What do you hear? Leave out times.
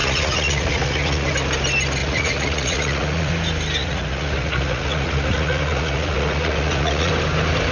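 Heavy construction machine's diesel engine running steadily.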